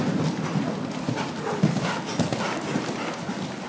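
Hoofbeats of a ridden horse cantering on soft sand arena footing, a quick run of dull thuds as it comes close by.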